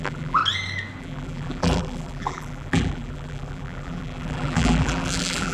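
A kitten gives a short, high mew that rises in pitch about half a second in, and a fainter mew a couple of seconds later. Several sharp knocks and thumps come in between, the loudest near five seconds in, over a steady low hum.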